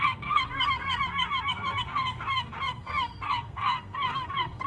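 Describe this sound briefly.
Gulls calling over and over.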